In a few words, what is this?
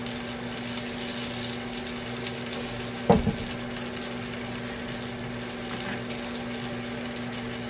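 appliance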